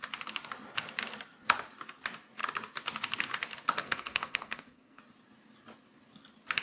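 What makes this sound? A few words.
computer keyboard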